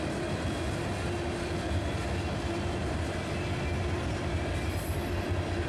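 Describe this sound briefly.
Freight cars of a BNSF mixed freight train rolling past.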